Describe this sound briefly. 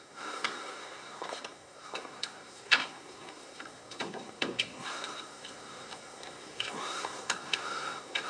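Metal pry tool clicking and scraping against the old pinion seal and the differential housing of a Jeep Wrangler JKU's rear axle as the seal's edges are crumpled in to work it out.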